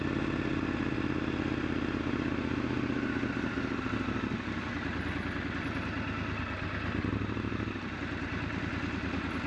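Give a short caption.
Triumph Scrambler 1200 XC's parallel-twin engine running under way at city speed.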